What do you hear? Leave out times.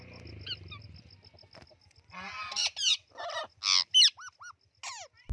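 Parrots squawking.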